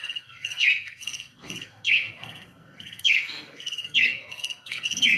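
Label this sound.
budgerigar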